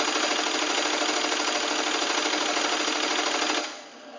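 IBM 029 keypunch's punch mechanism clattering rapidly as it punches column after column while the card steps along, then stopping abruptly near the end. This is a fault: the machine punches a run of 5s whenever the Numeric key is held.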